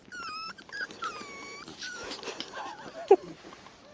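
Five-week-old puppy whining in high, thin squeaks, then letting out two short, louder yelps near the end.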